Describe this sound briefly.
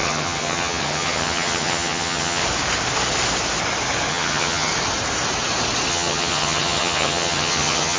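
Steady rushing of falling water from an indoor waterfall, an even hiss-like noise with no breaks.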